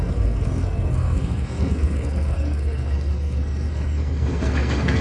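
A delivery truck's engine running with a low rumble as it pulls up and stops, louder in the first couple of seconds and easing off after that.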